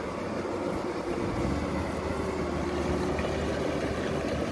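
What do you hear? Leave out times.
Kubota combine harvester's diesel engine running steadily as the machine works through flattened, waterlogged rice.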